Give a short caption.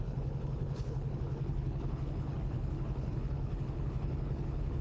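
Semi-truck's diesel engine running at steady highway cruise with tyre and road noise, heard from inside the cab as a constant low drone.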